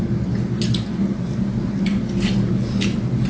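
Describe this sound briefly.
Close-up mukbang eating sounds: wet chewing and lip smacks, and pork trotter and rice squished and mixed by hand. They come as about a dozen short, irregular clicks over a steady low hum.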